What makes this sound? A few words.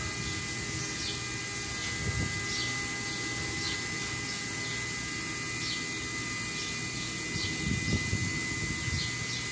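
machinery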